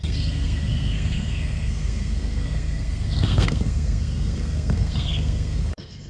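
Outdoor ambience: birds chirping a few times over a steady low rumble. The shot cuts off shortly before the end.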